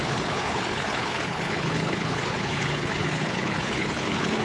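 Steady street traffic noise: passing and idling vehicle engines with a low drone underneath.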